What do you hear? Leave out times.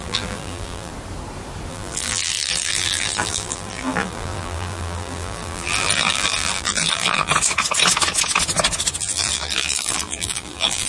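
A brush scrubbing hand-drill gears and shafts in a shallow bowl of solvent.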